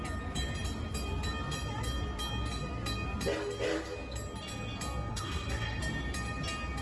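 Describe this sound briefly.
Railroad crossing signal bell ringing in a rapid, even series of strikes, the warning that a train is approaching the crossing.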